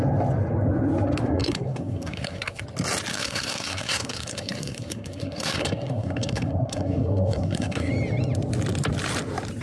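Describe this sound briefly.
Plastic food bag and container crinkling and clicking as they are handled, with small crunches and cracks as an egg's shell is cracked and peeled.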